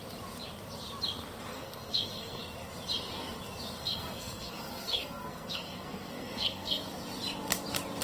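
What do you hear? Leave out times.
Marans rooster and hens on grass: wing flapping and soft clucks.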